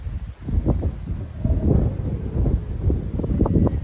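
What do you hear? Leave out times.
Gusty wind buffeting the microphone, a heavy low rumble with crackling.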